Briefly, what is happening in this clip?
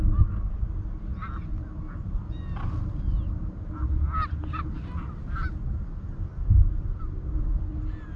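Canada geese honking: many short, scattered calls throughout, over a steady low rumble.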